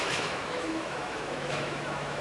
Union Station Ambience 001
Ambience inside Union station Chicago.